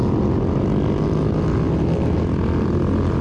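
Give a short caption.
Suzuki SV650's V-twin engine running under way, with steady wind rush over the microphone.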